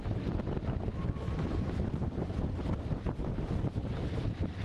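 Wooden roller coaster train rumbling and clattering steadily along its track at speed, with heavy wind buffeting the microphone.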